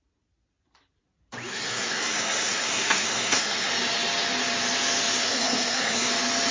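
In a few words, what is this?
vacuum cleaner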